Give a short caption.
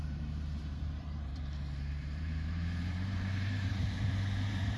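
Car or truck engine running while the vehicle drives.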